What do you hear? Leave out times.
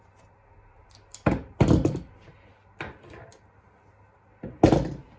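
Hand tools such as pliers and a soldering iron knocking and being set down on a wooden chopping board.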